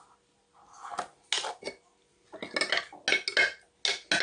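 Metal teaspoon clinking and scraping against a drinking glass as it stirs water thickened to a gloopy paste. The strokes start sparse about a second in, then come faster and louder, two or three a second, in the second half.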